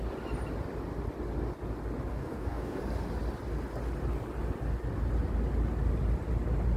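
Wind blowing across the phone's microphone over the wash of small waves on a rocky shore, a steady rumbling noise that grows louder in the second half.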